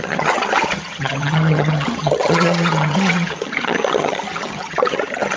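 Double-bladed kayak paddle dipping into calm water in uneven strokes, with splashes and water dripping and trickling off the blades. A faint low hum runs from about a second in for two seconds.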